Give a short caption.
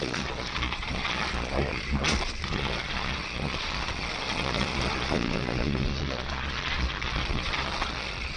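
Wind buffeting the microphone of a mountain bike rider descending a trail, over a constant rumble of tyres rolling on dirt and the bike rattling over bumps.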